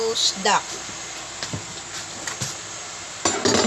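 Kitchen clatter near the end: a quick burst of knocks and rattles as utensils and a metal baking tray are handled on the counter, with a few faint taps before it.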